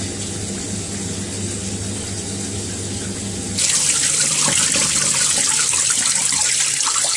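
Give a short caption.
Water trickling steadily out of a twin-tub washing machine's drain hose onto a tiled floor over a steady low hum: the machine leaks through its drain, which the owner suspects is a drain valve held open by dirt.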